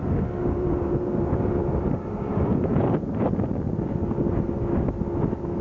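Motorboat engine running steadily while the boat is under way, with wind buffeting the microphone.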